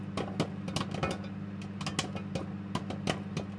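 Popcorn popping: many irregular sharp pops over a steady low hum.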